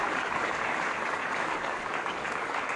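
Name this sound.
audience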